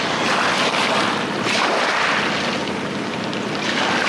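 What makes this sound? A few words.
harbour ambience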